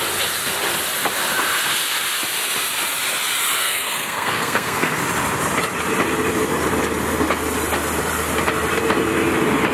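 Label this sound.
steam train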